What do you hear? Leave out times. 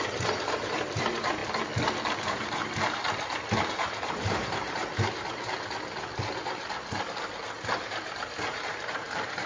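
Homemade single-cylinder spark-ignition mini engine, its cylinder made from a jeep wheel cylinder, running steadily with a fast, even mechanical clatter of valve gear and firing strokes.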